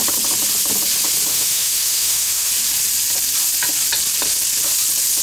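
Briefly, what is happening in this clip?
Spam frying in a hot wok, a steady loud sizzle, while it is stirred.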